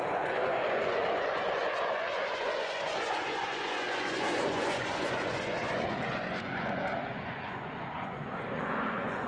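Loud jet noise from a Boeing F/A-18 Super Hornet's two GE F414 turbofan engines as the jet banks through a pass, a steady rushing sound that eases slightly near the end.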